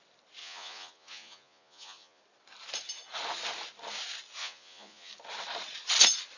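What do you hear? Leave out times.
Footsteps crunching through dry fallen leaves in an irregular walking rhythm.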